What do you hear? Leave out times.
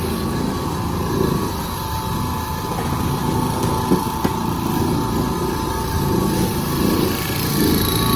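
Oreck Orbiter orbital floor machine running steadily as its pad scrubs the carpet in very low moisture cleaning: a constant motor hum over a low rumble.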